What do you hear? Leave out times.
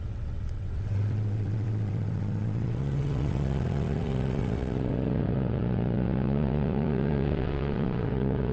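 Motorhome engine through its new free-flowing muffler, heard from the driver's cab while accelerating.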